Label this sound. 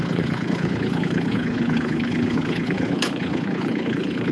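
tractor engine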